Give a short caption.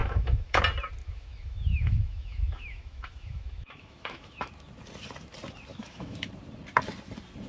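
Chickens clucking amid irregular sharp knocks and cracks.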